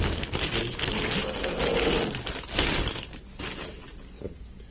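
Clear plastic wrapping crinkling and rustling as chrome BMX forks are pulled out of their bag, after a single knock at the very start; the crinkling is busiest in the first three seconds and thins out near the end.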